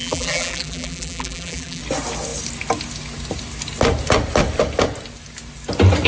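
Cooked brinjal rice being stirred and tossed in a pan, a low rustling scrape. About three and a half seconds in comes a quick run of five sharp knocks, the loudest thing here, and two more follow near the end.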